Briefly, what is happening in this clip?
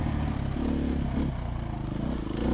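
Dirt bike engine running under changing throttle, its revs rising and falling.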